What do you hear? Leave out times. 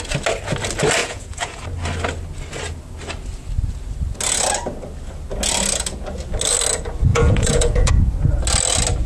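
Hand tools undoing bolts on a motorcycle frame: a ratchet wrench clicking in short runs, with metal clinks of spanners and parts and a few dull knocks.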